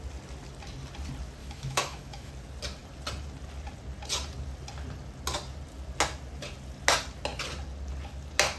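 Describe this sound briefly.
Metal spatula stirring minced meat in a metal wok.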